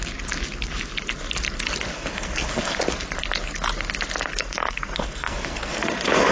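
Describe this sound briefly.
Several cats eating from one plate, crunching dry kibble and chewing wet food in a run of short crisp clicks and crunches.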